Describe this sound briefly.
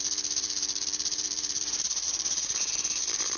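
Loud steady hiss, like static, with a low hum and a few held low tones beneath it.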